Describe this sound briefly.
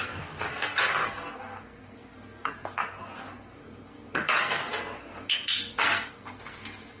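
A puppy's training dumbbell clattering and knocking on a tile floor in three bunches of rapid hits, with pauses between.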